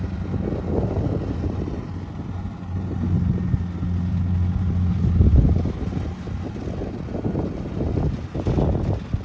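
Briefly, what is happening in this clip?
Kubota DC-70 rice combine harvester's diesel engine running steadily as the machine cuts rice, with wind buffeting the microphone in irregular gusts.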